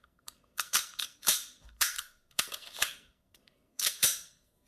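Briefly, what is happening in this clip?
Slide of a WE Glock 19 gas blowback airsoft pistol being put back onto the frame and worked by hand: about a dozen sharp clacks of plastic and metal parts, irregularly spaced.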